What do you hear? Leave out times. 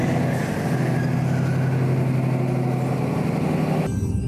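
Steady low hum of a vehicle engine running in an underground parking garage.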